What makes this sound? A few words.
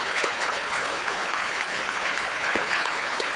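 applause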